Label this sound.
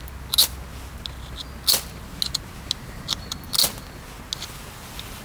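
ferro rod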